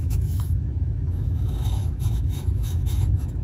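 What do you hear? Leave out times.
Black felt-tip marker drawn across paper in many short, repeated strokes, over a steady low hum.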